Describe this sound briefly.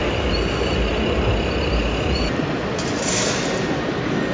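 Radio-controlled model bus with a sound module.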